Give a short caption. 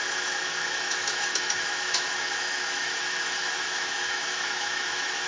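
KitchenAid Professional stand mixer running at a steady speed, its wire whip beating egg whites in the steel bowl for meringue.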